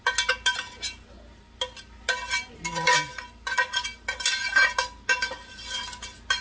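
Spoon scraping and knocking against the inside of a pot as thick ground-beef meat sauce is scraped out into a casserole dish: a run of irregular clinks and scrapes, a couple a second.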